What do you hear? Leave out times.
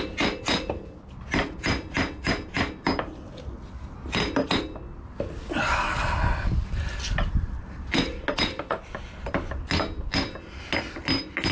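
Repeated hammer taps on the Moto Guzzi V7's shaft-drive bevel box, working it loose from the swingarm.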